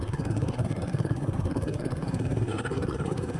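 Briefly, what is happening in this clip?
Outrigger boat's engine running steadily under way, with wind on the microphone.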